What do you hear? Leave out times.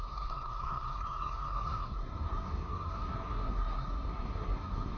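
Motorcycle under way on a gravel road: engine running at a steady cruise under heavy wind and tyre noise, with a few sharp knocks from the road.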